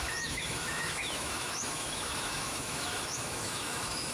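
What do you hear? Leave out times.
Outdoor ambience with birds chirping repeatedly in short rising calls.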